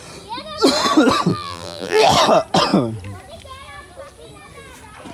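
People's voices, a child's among them, with two loud vocal bursts, like coughs or shouts, about a second and two seconds in, then fainter talk.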